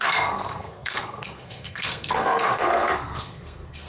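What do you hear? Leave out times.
Kitchen clatter of dishes and utensils being handled on a counter: about five sharp knocks and clinks with scraping and rustling in between.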